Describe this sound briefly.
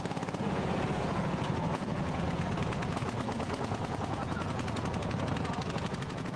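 Landini L55 hot-bulb single-cylinder two-stroke diesel engines working hard under ploughing load, with a loud, rapid, steady exhaust beat.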